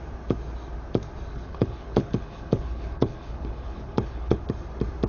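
Light, sharp clicks and taps at irregular spacing, about two or three a second, as of a pen or stylus at work, over a steady low electrical hum.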